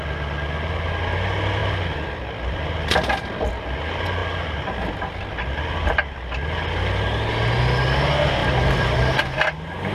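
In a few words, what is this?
4WD engine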